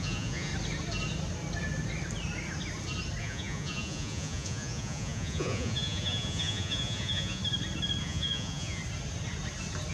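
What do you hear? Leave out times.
Outdoor ambience.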